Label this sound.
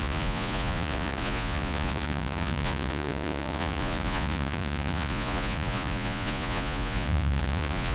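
thunderstorm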